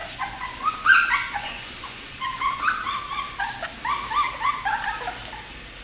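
A litter of Slovensky Cuvac puppies whimpering and squeaking, many short high calls overlapping one another, thinning out near the end.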